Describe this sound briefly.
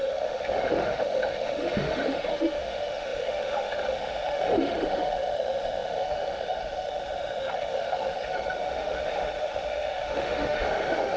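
Sea water heard underwater by a submerged camera: a steady muffled hiss with now and then a short, falling gurgling swish of moving water.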